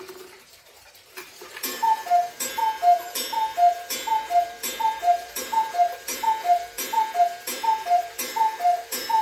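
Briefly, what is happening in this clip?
Cuckoo clock's falling two-note cuckoo call, each call paired with a mechanical click.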